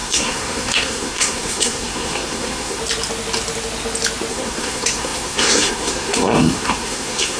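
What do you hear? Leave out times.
Close-miked eating of a seafood boil.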